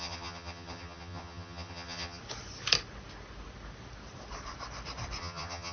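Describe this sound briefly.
Coloured pencil shading on sketchbook paper in fast back-and-forth strokes, faint, in several runs with short pauses between. There are a few light knocks.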